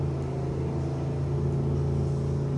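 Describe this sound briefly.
Yorkshire terrier giving two short high whimpers.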